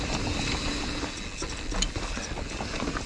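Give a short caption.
Mountain bike riding down a rough, rocky trail: a dense clatter of the tyres, chain and frame knocking over rocks and roots, over a low rumble.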